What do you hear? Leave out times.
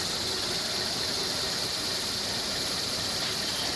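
Toilet paper and kitchen towel converting line running: loud, steady machine noise with a high hiss and a low hum.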